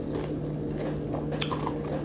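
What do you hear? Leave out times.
A person chewing a small whole sour lemon, with scattered short wet mouth clicks and bites, over a steady low hum.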